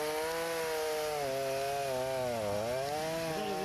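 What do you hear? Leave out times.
Chainsaw cutting into tree trunks, its engine revving up and down under load in long pulls and falling back to idle between cuts.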